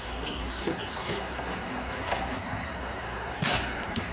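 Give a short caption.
Steady outdoor background hiss with a few faint short sounds.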